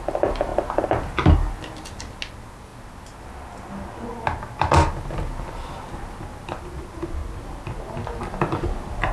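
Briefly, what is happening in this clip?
Screwdriver driving the screws back into the plastic clamshell housing of a Kranzle M2000 pressure-washer trigger gun: scattered light clicks and ticks.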